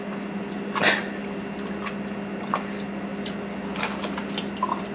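Soft crunching and squishing of a shaved-ice snow cone being bitten and chewed, in scattered short bursts with the loudest about a second in and several more around four seconds in, over a steady low hum.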